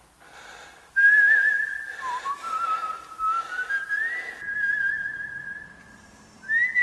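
A slow tune whistled as single held notes, each with a slight waver, stepping up and down between a few pitches. It starts about a second in and breaks off briefly near the end before going on.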